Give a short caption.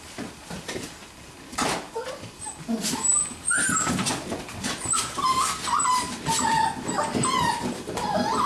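Five-week-old golden retriever puppies whimpering and yipping in many short, high, wavering squeals, mixed with scattered knocks and clatter as they play.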